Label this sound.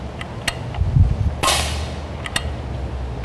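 air rifle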